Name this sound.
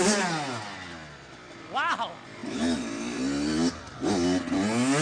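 dirt bike engine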